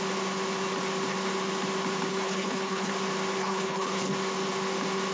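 A steady electrical hum over a low background hiss, with a single faint tick about three and a half seconds in.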